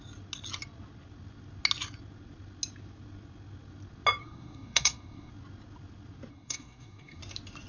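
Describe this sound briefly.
Metal spoon clinking and scraping against a glass mixing bowl as thin, liquid cake batter is stirred by hand. Scattered single sharp clinks, with two spells of fast, continuous stirring.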